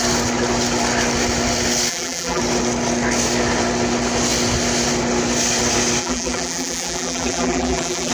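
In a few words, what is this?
hum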